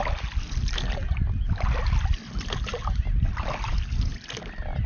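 Water splashing and lapping around a small boat, in irregular bursts over a steady low rumble.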